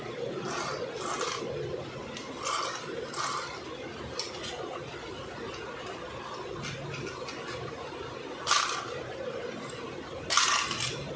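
Handling noise from an EPP foam RC model airplane being turned over in the hands: soft rubbing and scraping, with two louder scrapes about eight and a half and ten and a half seconds in.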